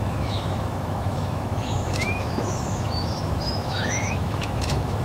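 Outdoor ambience: a steady low background noise with birds chirping now and then, short high chirps scattered through, and a few faint clicks.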